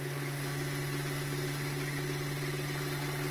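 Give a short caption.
Baby Lock Xscape BL66 sewing machine's motor running steadily at full speed to wind the bobbin, with the foot pedal pushed all the way down so the thread winds on tight.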